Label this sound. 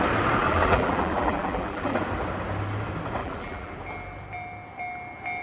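crossing bell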